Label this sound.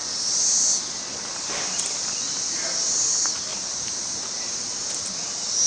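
insects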